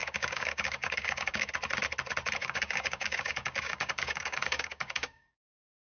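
Rapid keyboard typing: a dense run of key clicks that stops abruptly about five seconds in.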